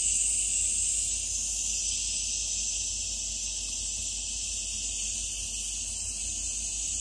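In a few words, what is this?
airbrush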